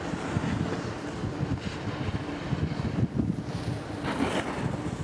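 Wind buffeting the microphone of a camera riding a chairlift: a constant gusty rumble, with a few short hissing swells in the second half.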